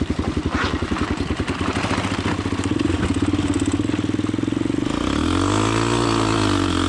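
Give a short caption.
Shineray 250cc STXE motorcycle engine running steadily.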